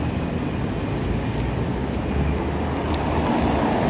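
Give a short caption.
City road traffic running steadily.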